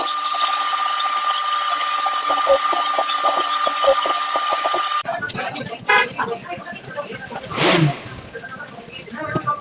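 Bench brake lathe running with a brake disc mounted on its arbor: a steady whine with light ticking. About four and a half seconds in, the machine sound cuts off and gives way to irregular workshop noise, with a brief voice-like call near the end.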